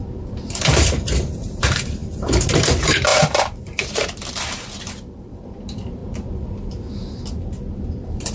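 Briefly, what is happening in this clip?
Dillon Square Deal B progressive reloading press being cycled: clusters of metallic clanks and brass clinks as the handle is worked and a cartridge goes through the stations.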